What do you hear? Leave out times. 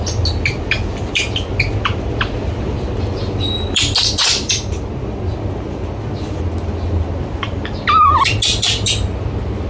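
Baby macaque crying: scattered short, sharp squeaks.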